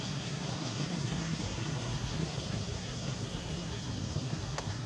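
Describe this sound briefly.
Steady outdoor background rumble like vehicle traffic.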